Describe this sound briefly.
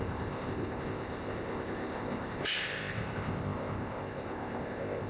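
Interior of a LiAZ 4292 city bus on the move: steady engine and road noise, with the engine's hum changing tone a few times as the bus speeds up and slows.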